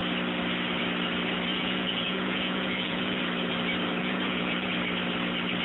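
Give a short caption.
A steady low hum made of several fixed tones, over an even hiss, unchanging throughout.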